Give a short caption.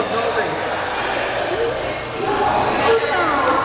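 Indistinct chatter of several voices in a busy room, none of it clear enough to make out.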